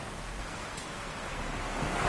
mar llafranc mid perspective